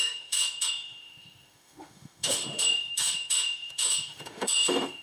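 An animal calling in quick runs of short, harsh calls, about three a second: four at the start, a pause of about a second and a half, then a steady run to the end.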